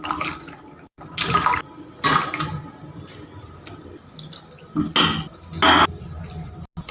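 Tamarind water sloshing and splashing in a steel bowl as a hand squeezes and stirs the pulp, in separate short splashes with pauses between, the loudest about five and a half seconds in.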